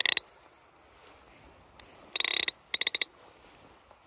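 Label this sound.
fishing reel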